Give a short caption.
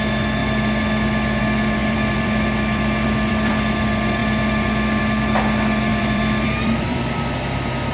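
A motor running steadily, its pitch stepping up and down a few times.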